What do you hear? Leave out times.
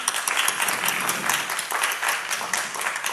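Applause.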